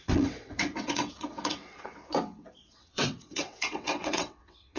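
Ratchet wrench clicking in a run of sharp, irregular clicks as the centre bolt holding the clutch onto the engine's tapered, keyed shaft is tightened.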